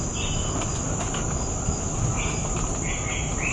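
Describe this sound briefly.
Steady high-pitched drone of an insect chorus.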